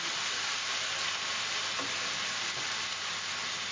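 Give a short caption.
Minced garlic and ginger sizzling steadily and loudly in a hot nonstick frying pan as water hits the hot oil.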